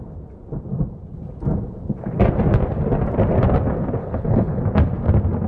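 Thunder rumbling, swelling about two seconds in with sharp crackles, then dying away near the end.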